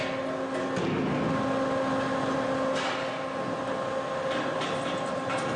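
Catalytic converter guillotine cutting machine running with a steady hum, with several sharp metal clanks as catalytic converters are handled and knocked about inside it.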